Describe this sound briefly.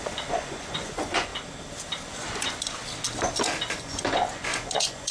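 Small sharp clicks and light clinks from fingers handling the electric blanket control unit's switch and circuit board.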